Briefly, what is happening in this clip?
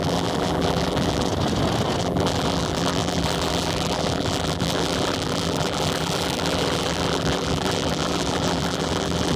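Steady wind rush over the microphone of a moving motorcycle, with the bike's engine and road noise from the wet pavement running underneath.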